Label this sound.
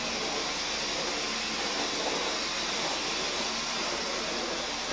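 vacuum cleaner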